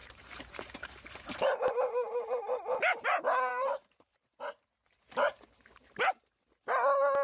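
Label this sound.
puppy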